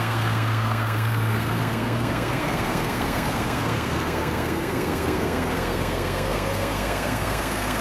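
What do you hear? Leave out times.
Diesel engines of a procession of modern tractors, among them a John Deere and a New Holland, driving past one after another. The engine notes swell and bend in pitch as each tractor nears and passes.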